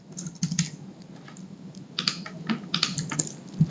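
Computer keyboard typing: faint, light keystrokes in short, irregular runs as text is entered into form fields.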